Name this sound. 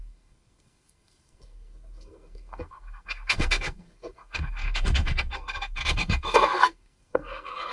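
knife on cutting board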